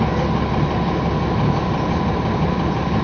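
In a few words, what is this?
bus engine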